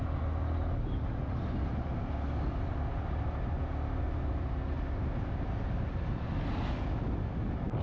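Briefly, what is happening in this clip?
Motorcycle being ridden, engine running under heavy wind buffeting on the microphone.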